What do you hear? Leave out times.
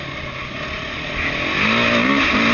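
Motocross bike engine running and revving up and down as it is ridden round the dirt track, heard from onboard with heavy wind noise on the microphone.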